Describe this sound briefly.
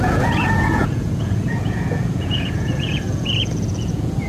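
Birds calling.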